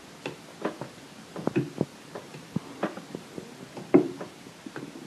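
Metal teaspoon stirring tea in a ceramic mug, clinking faintly and irregularly against the inside of the mug.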